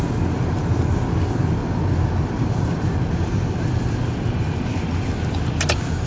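Steady low rumble of a car's engine and tyres heard inside the cabin while driving slowly. Near the end a click and then regular ticking of the turn-signal indicator begin.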